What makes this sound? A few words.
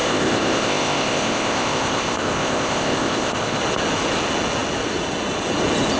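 ambience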